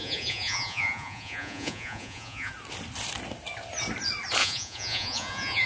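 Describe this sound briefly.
Small birds calling: a busy run of quick high chirps and short falling whistled notes, with a few sharp clicks in between.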